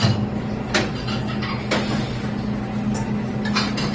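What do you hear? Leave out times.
Kitchen prep sounds: a steady low hum under scattered clinks and knocks of utensils and skewers on a plastic cutting board.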